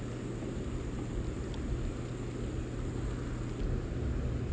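Steady low rumble with a constant low hum from the hydroelectric dam running one generator, with the water moving below it.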